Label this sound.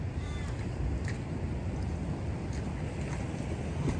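ocean surf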